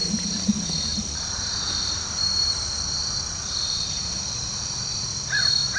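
Crickets chirping steadily in a high-pitched field chorus: one continuous tone with a second, pulsing trill beneath it. A bird's call starts right at the end.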